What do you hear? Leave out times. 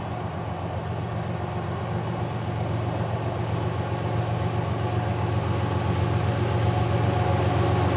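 CSX diesel freight locomotive's multi-chime air horn.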